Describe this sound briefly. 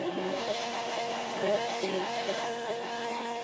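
A pack of dwarf race cars running on an asphalt oval, their motorcycle engines sounding together in several overlapping tones that climb as the cars accelerate.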